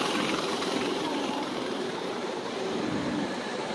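Steady road and wind noise of a moving car, with passing traffic.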